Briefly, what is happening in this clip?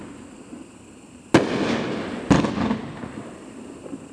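Mad Ox Fanatic Fireworks 500 g 14-shot cake firing its shots in sequence.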